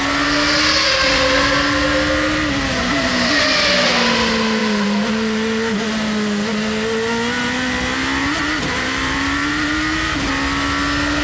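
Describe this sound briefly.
Onboard sound of a 2008 GP2 car's 4-litre V8 at racing speed.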